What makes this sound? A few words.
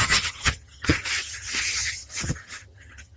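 wipe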